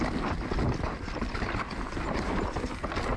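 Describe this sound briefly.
Mountain bike descending a dirt trail at speed: wind rushing over the action camera's microphone and tyres rolling over the dusty ground, with occasional knocks and rattles from the bike.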